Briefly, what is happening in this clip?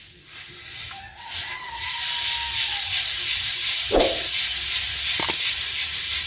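Wheat grains rushing and rustling in a large metal basin as it is scooped through the pile and shaken, with a few sharp knocks of the basin.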